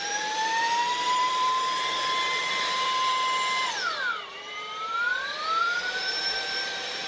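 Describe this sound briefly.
A brushless mini handheld vacuum-blower spins up to a loud, high, steady whine.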